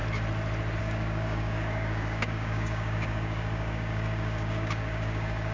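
Excavator engine running steadily with a constant low drone, heard from inside the operator's cab.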